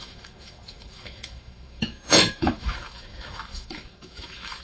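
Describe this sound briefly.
Gloved hand kneading a minced beef, egg and bread mixture in a ceramic bowl: faint, soft squishing, broken by four sharp clinks against the bowl.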